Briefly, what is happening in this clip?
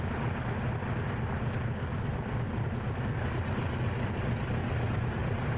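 The four radial piston engines of a B-29 Superfortress running at low power as it taxis.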